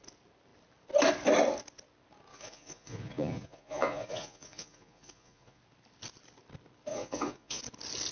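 A hand squeezing and kneading a coarse, damp mixture of chana dal, shredded cabbage and onion in a bowl: irregular crunching and crumpling rustles, the loudest about a second in.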